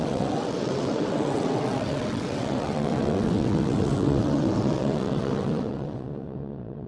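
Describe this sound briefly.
Twin MiG-21 jet engines of the Big Wind fire-fighting vehicle running at high power, a continuous rush of jet noise.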